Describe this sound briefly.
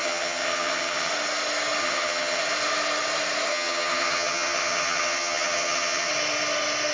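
CNC router spindle running at high speed while its bit carves a 3D relief into a wooden board: a steady whine with cutting hiss.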